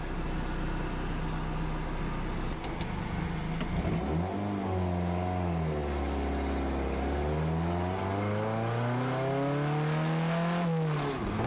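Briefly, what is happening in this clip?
Mazda BP 1.8-litre four-cylinder in a swapped Opel GT, heard from inside the cabin, running unboosted with its turbo disconnected.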